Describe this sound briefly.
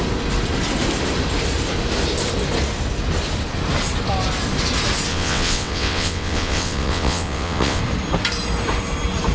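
Freight cars of a Norfolk Southern manifest train rolling past at close range, their wheels clicking rhythmically over rail joints in a steady clickety-clack.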